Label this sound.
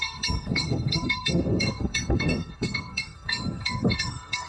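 crossing bell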